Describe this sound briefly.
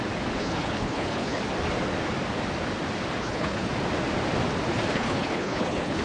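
Ocean surf breaking and washing over shoreline rocks, a steady rushing wash, with wind on the microphone.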